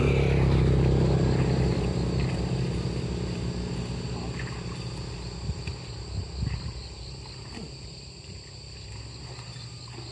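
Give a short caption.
Motor vehicles passing on the road.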